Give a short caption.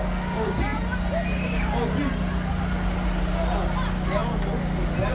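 Crowd chatter from many voices over a steady low engine drone from the tractor towing a parade float.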